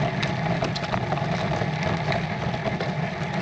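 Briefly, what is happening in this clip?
Steady rolling noise of a Bianchi Aria road bike riding up a tarmac lane at about 7 to 10 mph: tyre rumble with a hiss of moving air.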